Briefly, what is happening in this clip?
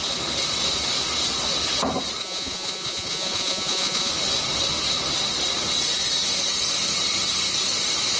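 Vertical band saw running and cutting through a mango wood log: a steady hiss with a constant high whine.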